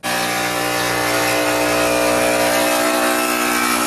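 Jigsaw with a metal-cutting blade sawing through a carbon fiber car hood. It starts abruptly and runs at a steady whine for about four seconds, stopping right at the end.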